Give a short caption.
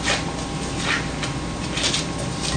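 Disposable plastic gloves crinkling and sticky bread dough squishing as gloved hands shape the dough into a ball: short, irregular rustles.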